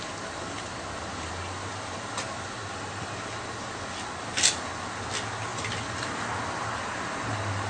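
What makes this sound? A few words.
motor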